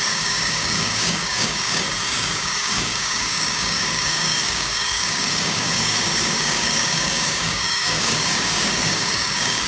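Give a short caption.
Cordless drill spinning a 2-inch wire cup brush against rusty steel crate wires, stripping the rust. A steady motor whine runs over harsh scraping, and the brush catches and knocks on the crossing wires.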